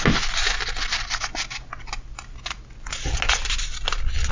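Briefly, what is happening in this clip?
A sheet of grid paper being folded and creased by hand on a cutting mat: rustling, crinkling and scraping as the paper is turned and the folds are pressed flat.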